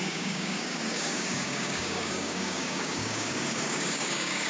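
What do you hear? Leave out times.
Street traffic noise: a steady wash of passing car and motorbike engines.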